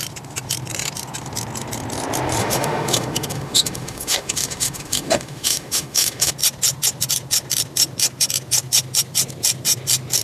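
Ratchet wrench clicking rapidly and evenly, about five clicks a second, as it turns a spark plug socket on an extension to back a spark plug out of a VW 2.0 TSI engine. Before the clicking, a soft scraping is followed by two sharp knocks about a second apart.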